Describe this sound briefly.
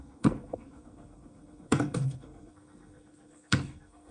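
Large plastic toy building blocks and a wooden track piece being set down on a hard tabletop and pressed together: about six separate clacks and knocks, irregularly spaced.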